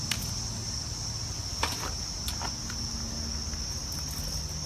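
Steady insect chorus, a continuous high-pitched buzz that does not let up. A few light clicks come through it as the tree is handled.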